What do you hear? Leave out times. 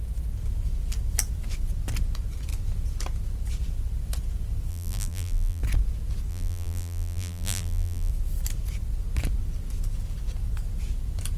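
Glossy Topps Chrome baseball cards being flipped through by hand: irregular crisp snicks and clicks as each card slides off the stack, over a steady low hum.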